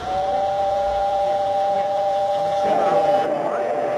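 S gauge model train locomotive whistle blowing a steady two-note chord, sounding just after the start and held without a break.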